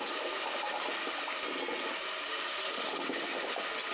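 Water sloshing and splashing in a metal pot as chopped vegetable pieces are tipped in from a metal tray to be washed.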